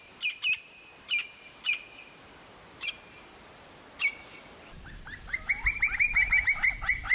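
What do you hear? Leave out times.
Campo flicker calling.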